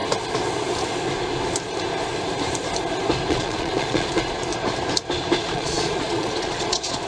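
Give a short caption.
Steady running noise of a passenger train carriage, heard from inside the compartment, with scattered sharp clicks and crinkles from plastic surprise capsules being twisted open and a plastic bag being handled.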